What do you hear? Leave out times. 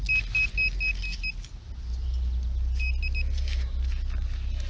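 Handheld metal-detector pinpointer beeping in rapid, high-pitched pulses as it is worked through loose soil, signalling a buried metal target.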